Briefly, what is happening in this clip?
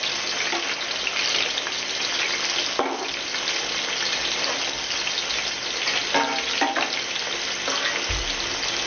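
Chicken chapli kababs sizzling steadily as they deep-fry in a pan of hot oil.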